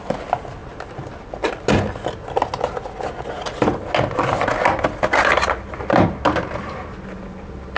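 Retail packaging handled by hand: a clear plastic blister tray and cardboard box crackling, clicking and rustling as the tray is slid out. The sounds come in scattered sharp clicks and crinkles, busiest toward the middle, with two sharper snaps.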